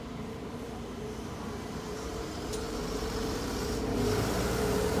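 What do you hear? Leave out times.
Red light-rail tram passing close by.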